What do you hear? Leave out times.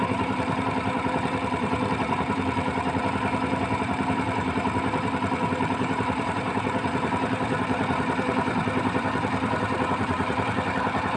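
Small fishing boat's motor running at a steady speed, pushing the boat along with an even, unchanging note.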